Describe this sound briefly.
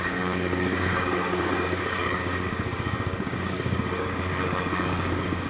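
Sikorsky S-58 helicopter flying overhead and moving away.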